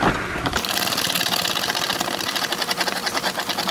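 Fingernail scratching the coating off a paper lottery scratch card in quick repeated strokes, starting about a second in.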